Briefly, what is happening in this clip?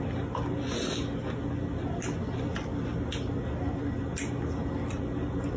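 A person eating cereal in milk with a metal spoon: quiet chewing, with scattered light clicks of the spoon against a plastic tub, over a faint steady hum.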